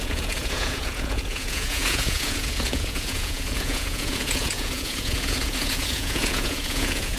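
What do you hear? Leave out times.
Mountain bike descending rough, leaf-covered singletrack, heard from a camera on the bike: heavy wind buffeting on the microphone, with constant rattling and knocks from the tyres, chain and frame over rocks and roots.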